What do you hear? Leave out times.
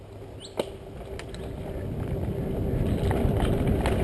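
Mountain bike rolling fast down a dirt singletrack: tyre noise over the ground and clicks and knocks from the bike.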